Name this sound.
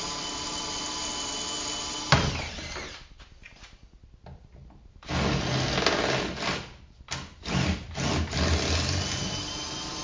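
drill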